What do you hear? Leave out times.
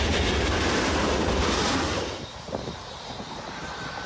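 Train passing close by.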